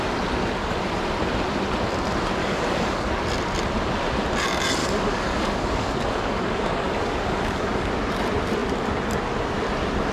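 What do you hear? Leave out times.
Fast-flowing river rushing over shallow rapids in a steady, unbroken wash of water noise.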